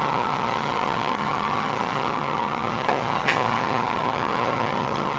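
Oreck Orbiter floor machine running steadily with its nylon carpet brush scrubbing dry carpet: a constant motor hum with a steady tone. Two brief clicks about half a second apart come a little past halfway.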